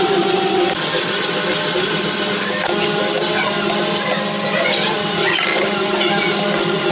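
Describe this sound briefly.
Wooden coloured pencils clicking and rattling against each other as they are pushed one at a time into a tightly packed bundle in a wooden base: a few scattered light clicks over a steady hum.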